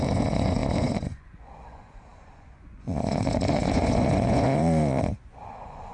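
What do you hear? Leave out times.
Sleeping domestic cat snoring.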